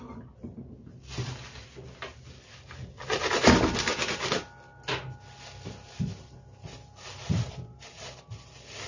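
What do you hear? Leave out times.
Cookware handled on a gas hob: a few sharp knocks of a pot and its glass lid being set down, and a plastic freezer bag rustling as frozen cherries are tipped rattling into the pot.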